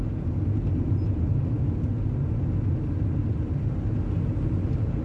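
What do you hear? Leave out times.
Car running along a paved road, heard from inside the cabin: a steady low rumble of engine and tyre noise.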